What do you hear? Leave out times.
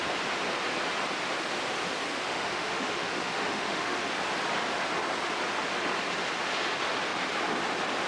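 Large waterfall pouring down a cliff onto rocks: a steady, even rush of falling water.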